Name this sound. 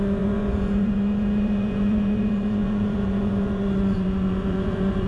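motorcycle engine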